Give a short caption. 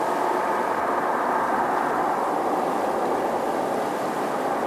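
Jet engines of an Airbus A350-941, its Rolls-Royce Trent XWB turbofans, giving a loud, steady noise with a faint whine over it.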